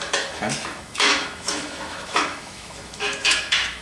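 Light metallic clinks and taps as a steel square and small hand tools are handled against steel angle iron on a workbench: about five separate knocks, the sharpest about a second in.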